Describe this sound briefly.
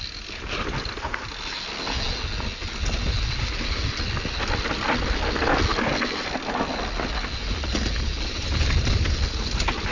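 Mountain bike ridden over rough singletrack: the bike rattles and clicks as it runs over stones and roots, with wind buffeting the microphone in surges.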